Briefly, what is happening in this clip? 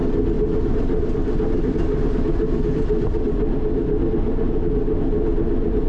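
Continuous loud cab noise of a Baldwin K-36 narrow-gauge steam locomotive working upgrade: the oil fire burning in the firebox and the locomotive running.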